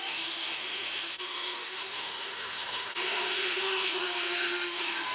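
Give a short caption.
Angle grinder grinding a metal bicycle frame. Its motor whine sinks and recovers as the disc bites.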